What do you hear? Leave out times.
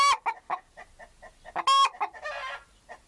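Domestic chicken clucking.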